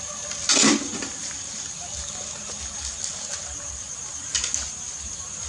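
Puppies feeding and chewing, making faint scattered clicks and small knocks, with one short, loud noise about a second in.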